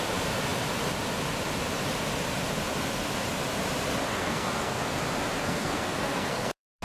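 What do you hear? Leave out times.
Steady rushing of a large waterfall.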